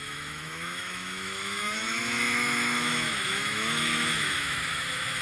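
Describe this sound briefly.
Arctic Cat M1000 snowmobile's two-stroke twin engine running under way, its pitch rising and falling with the throttle.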